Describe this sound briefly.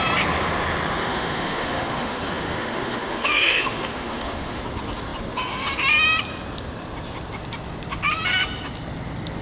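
Outdoor farm ambience.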